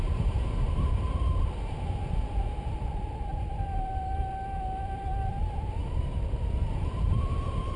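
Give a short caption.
Paragliding variometer giving a steady tone that slowly rises and falls in pitch, tracking the rate of climb and sink to show where the lift is. Wind rumbles and buffets on the microphone underneath it.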